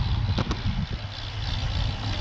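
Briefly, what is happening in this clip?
Wind buffeting the microphone of a camera riding along on a road bike in a group of cyclists, a steady low rumble.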